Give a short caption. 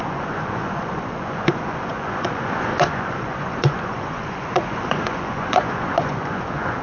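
About a dozen short, sharp clicks and ticks at irregular intervals over a faint hiss.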